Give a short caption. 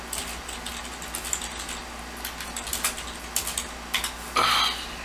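Computer keyboard typing: a run of light, irregular key clicks.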